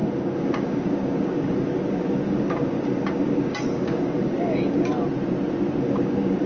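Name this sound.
brake shoe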